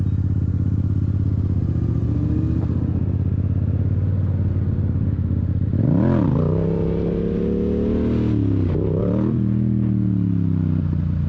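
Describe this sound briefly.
Yamaha R7's parallel-twin engine running at low revs, with two clusters of sharp throttle surges.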